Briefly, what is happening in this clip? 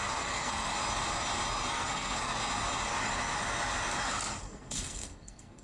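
Electric heat gun blowing steadily while heating a PVC bow limb to soften it for bending.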